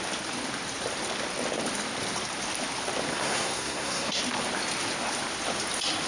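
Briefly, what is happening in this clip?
Steady, even patter like rain on a roof.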